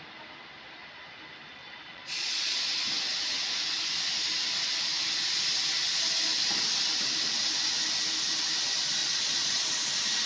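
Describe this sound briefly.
A TransPennine Express Class 397 electric multiple unit running into the platform and slowing.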